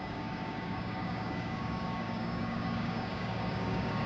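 Diesel locomotive hauling a container train, its engine running with a low rumble and rail noise that grows louder as it approaches, with thin steady high tones over it.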